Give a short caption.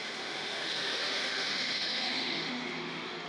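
A motor vehicle passing close by.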